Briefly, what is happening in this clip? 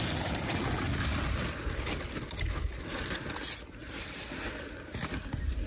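Rustling of leafy crop plants, with scattered light clicks and knocks from someone moving among and handling them.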